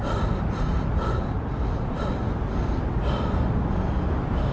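A man panting and gasping hard through his open mouth, quick heavy breaths about two a second, the laboured breathing of a man in shock from a gunshot wound.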